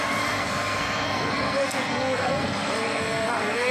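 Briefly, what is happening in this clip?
Valtra tractor's diesel engine working under load, hauling trailers loaded with sugarcane.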